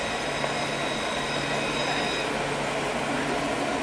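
Alstom Citadis tram approaching and rolling past on street track: a steady rumble with a thin high whine that stops about halfway through.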